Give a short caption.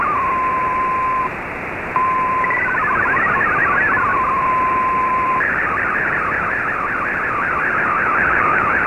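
MFSK digital-mode data signal from a shortwave broadcast, received on an AM communications receiver over a bed of static hiss. It opens with the warbling tones of MFSK64 text.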